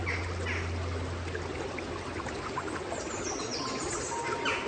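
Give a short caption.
Water trickling and splashing steadily, like a small stream over rocks, with short bird calls now and then.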